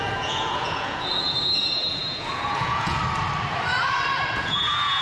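Athletic shoes squeaking on a gym floor during a volleyball rally, many short high squeaks, with the ball struck sharply about three seconds in, over the low murmur of spectators in the hall.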